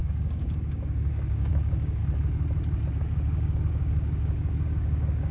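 Pickup truck engine running with a steady low rumble, heard from inside the cab with the window down.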